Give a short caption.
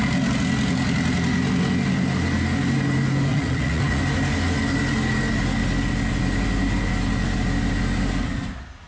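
A car engine running at a steady, unchanging pitch, loud and continuous.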